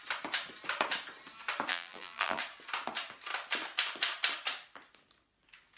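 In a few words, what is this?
nerf darts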